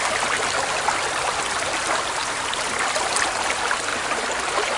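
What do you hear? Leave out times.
A gentle stream running steadily: an even, unbroken rush of trickling and splashing water.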